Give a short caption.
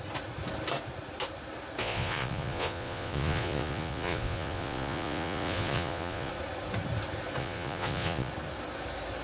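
Irregular plastic clicks, knocks and scrapes of an HP LaserJet 1020 Plus printer being handled on a bench over a steady low hum. The paper tray is folded shut.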